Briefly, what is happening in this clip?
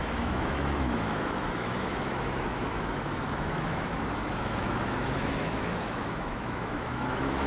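Road traffic on a city street.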